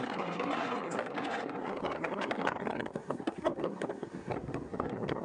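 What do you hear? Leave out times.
Strong wind buffeting a phone's microphone: a loud, steady rushing with many small crackles.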